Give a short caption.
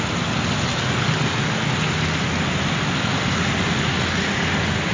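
Steady road traffic noise of cars passing along a busy multi-lane city road.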